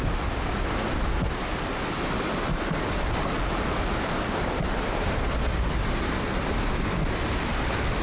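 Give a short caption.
Ocean surf breaking and washing over a rocky shore shelf, with wind buffeting the microphone in a low rumble.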